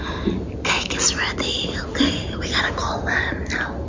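A woman whispering in short, breathy bursts.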